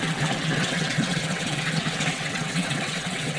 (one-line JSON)
{"title": "alto, small fountain on the way to chapell s. sebastino", "date": "2009-07-26 18:57:00", "description": "an old fountain at the foot path to thechapell san sebastino\nsoundmap international: social ambiences/ listen to the people in & outdoor topographic field recordings", "latitude": "44.11", "longitude": "8.00", "altitude": "650", "timezone": "Europe/Berlin"}